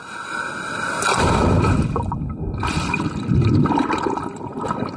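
Ocean wave breaking and whitewater rushing, in two loud surges about one and a half and three and a half seconds in, fading away near the end.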